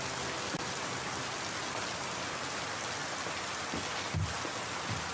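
Steady rain falling, with a couple of dull thumps; the louder one, near the end, is a car door shutting. The rain fades away at the end.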